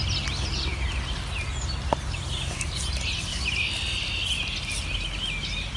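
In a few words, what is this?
birds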